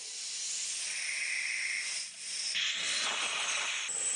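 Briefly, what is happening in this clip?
CNC plasma cutter's torch cutting quarter-inch steel plate: a loud, steady hiss of the plasma arc and its air stream, changing abruptly several times.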